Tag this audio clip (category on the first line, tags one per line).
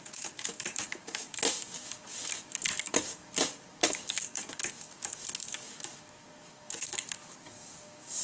Sound effects > Other mechanisms, engines, machines
Gamer
Keyboard